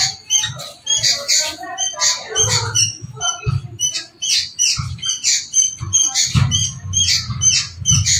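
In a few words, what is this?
bird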